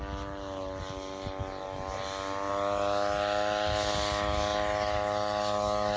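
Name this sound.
model airplane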